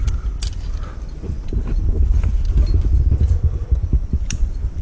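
Low rumbling handling noise on a climber's head-mounted action camera, with short scrapes and a few sharp clinks of climbing gear. The clearest clink comes about four and a half seconds in.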